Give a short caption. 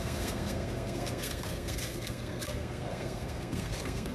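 Airport terminal background noise: a steady low hum and rumble, with scattered short clicks and clatter.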